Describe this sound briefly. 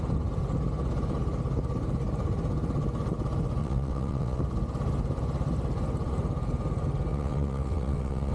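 Motorcycle engine running steadily on the move, in several clips spliced together with abrupt cuts.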